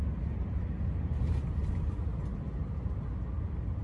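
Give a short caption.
Steady low rumble of road and engine noise heard from inside a moving car.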